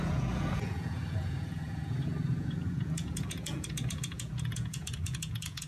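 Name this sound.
ratchet wrench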